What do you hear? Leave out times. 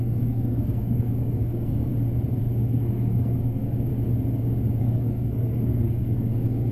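Combine harvester shelling corn, heard from inside the cab: a steady low drone of the engine and threshing machinery, unchanging throughout.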